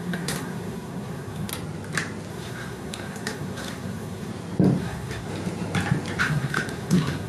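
Plastic handling clicks and knocks from a DJI Mavic Pro remote controller as a phone is fitted into its holder: scattered small clicks, one louder knock about five seconds in, and a quick run of clicks near the end.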